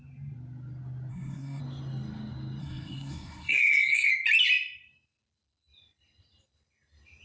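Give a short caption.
Chestnut-capped thrush (anis kembang) singing.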